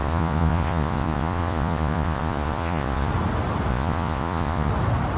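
Wind blowing steadily: a deep, even rush of noise without clear gusts.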